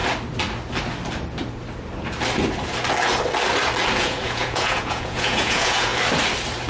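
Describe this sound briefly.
Wrapping paper crinkling and tearing in repeated bursts as a gift box is unwrapped by hand.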